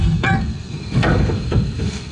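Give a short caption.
Irregular metal clinks and knocks, several with a brief ringing tone, as a new rear brake caliper bracket on a 2008 Ford F-250 is handled and fitted against the axle behind the rotor.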